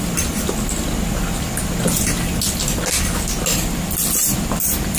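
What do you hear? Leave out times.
Forks clinking and scraping on plates while eating spaghetti: irregular light clicks, a few louder ones, over a steady low hum.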